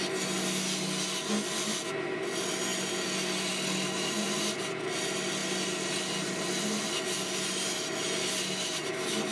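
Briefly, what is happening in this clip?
Wood lathe running while a hand-held turning tool cuts a maple spindle: a steady hiss of shavings coming off the wood over the lathe's even hum.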